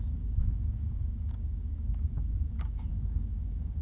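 A single dull thump about half a second in: a distant aerial firework shell being launched from its mortar. It sits over a steady low outdoor rumble, with a few faint ticks later on.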